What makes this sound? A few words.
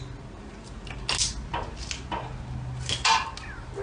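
roof work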